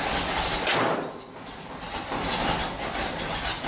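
The hood of a 1989 Jeep Grand Wagoneer slammed shut once, about a second in, with a loud bang. The truck's 360 V8 is idling underneath and sounds more muffled after the hood closes.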